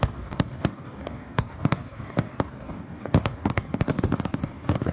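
Fireworks display climax: aerial shells bursting in a rapid barrage, many sharp bangs and cracks in quick irregular succession.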